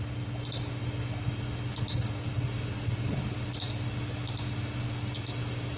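Computer mouse clicking: five faint, short clicks spaced unevenly, about a second apart, over a faint steady low hum.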